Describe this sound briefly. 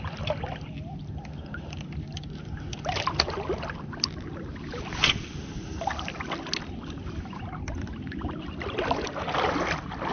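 Water sloshing around the legs of someone wading through shallow tidal water, with a few short splashes and clicks.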